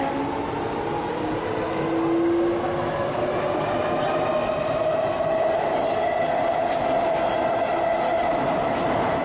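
Kawasaki-CRRC Sifang C151C metro train's IGBT-VVVF traction inverter and motors whining as it accelerates, several tones rising slowly in pitch and levelling off in the second half, over the steady running noise of the train.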